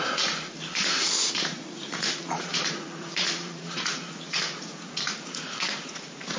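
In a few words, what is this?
footsteps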